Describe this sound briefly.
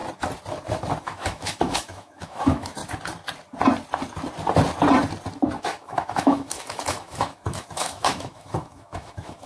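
Irregular taps, knocks and rustles of a drinking glass being pressed and rolled over banana leaves to flatten a sheet of hot peanut-caramel candy beneath them.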